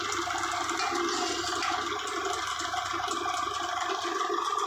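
Hot oil sizzling steadily in a kadai as a batch of wheat-flour pakoda finishes deep-frying. The sizzle is fairly quiet and even, the sign that the pakoda are cooked through and crisp.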